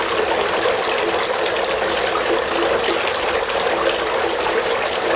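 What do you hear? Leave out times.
Water trickling and splashing steadily as it falls from the bowl rims of a three-tier garden fountain into the tiers below.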